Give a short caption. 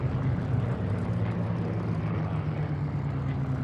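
Several Supermarine Spitfires flying past in a tail chase, their V12 piston engines running loud and steady, with the engine note dropping in pitch each time one passes.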